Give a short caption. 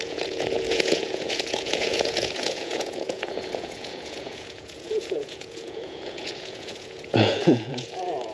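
Dry twigs and leaf litter crackling and snapping as the riders push through brush off the trail.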